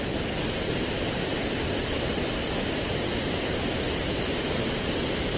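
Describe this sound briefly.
Large waterfall in flood and its swollen river pouring over rocks: a steady rush of falling and churning water.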